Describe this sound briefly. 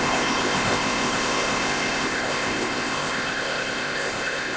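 Battery-electric motor of a foam radio-controlled F-22 model whining steadily in flight, heard from the camera on board the plane, with rushing airflow over the airframe and a few brief knocks.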